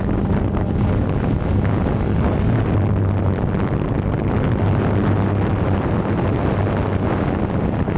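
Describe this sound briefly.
Quadcopter drone's motors and propellers humming steadily, mixed with wind rushing over the drone's own microphone.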